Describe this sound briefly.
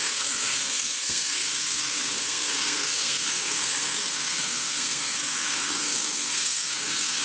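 Sauber Brilliance steam cleaner jetting steam.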